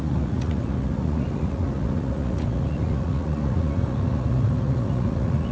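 Steady low outdoor rumble with a faint steady hum running through it.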